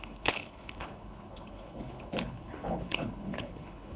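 A person biting into a glazed donut, one sharp bite about half a second in, then chewing with soft, scattered mouth sounds.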